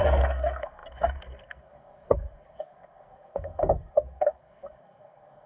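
Water lapping and slapping against the hull of an RC offshore boat floating idle, its motor not running: a loud thump and rumble at the start, then scattered short knocks and slaps.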